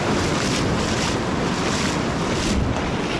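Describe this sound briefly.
Ocean surf breaking and shallow waves washing up over the sand, with wind buffeting the microphone.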